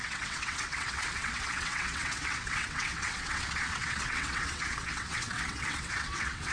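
Audience applauding with many hands clapping, the clapping thinning out near the end.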